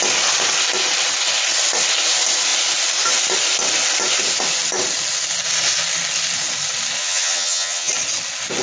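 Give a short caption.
Grated cassava sizzling in hot mustard oil in a metal kadai, a steel spatula scraping and tapping the pan as it is stirred.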